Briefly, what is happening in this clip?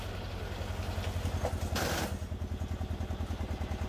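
Tractor engine running with a rapid, even chugging beat.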